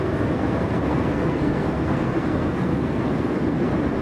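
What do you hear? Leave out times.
Lisbon Metro train running, heard from inside the carriage: a steady, loud rumble of wheels and running gear.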